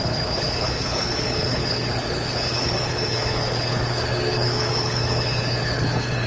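Kalamazoo KS600 horizontal bandsaw running: a steady low motor hum with a faint high whine that wavers slowly up and down.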